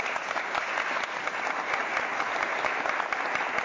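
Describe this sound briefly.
Audience applauding after a pipe organ performance.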